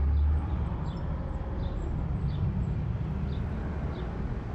Berlin: Vermessungspunkt Friedelstraße / Maybachufer - Klangvermessung Kreuzkölln ::: 28.04.2011 ::: 09:32